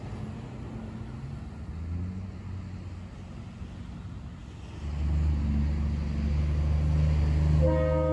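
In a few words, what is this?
truck air horn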